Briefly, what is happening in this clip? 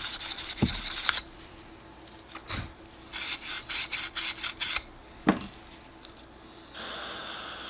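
Wire brush scrubbing inside a rusty metal golf-cart carburetor, scraping in stretches with short pauses and a few sharp knocks, breaking off hardened varnish and rust deposits.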